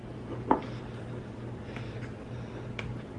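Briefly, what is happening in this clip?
Kitchenware knocking as food is plated.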